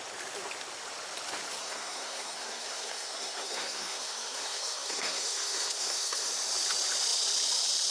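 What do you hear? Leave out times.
Shallow stream water running, with small splashes and the rustle of wet grass and brush being handled at the water's edge.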